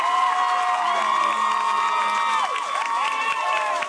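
A crowd cheering and screaming, with many high voices held and gliding over one another without letting up.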